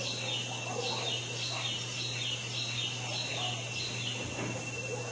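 A bird gives a run of short, high, falling chirps, about three a second, stopping about three-quarters of the way through. A steady high-pitched whine and a low hum run underneath.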